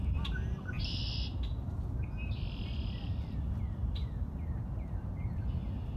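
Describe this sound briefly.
Songbirds singing in a thicket.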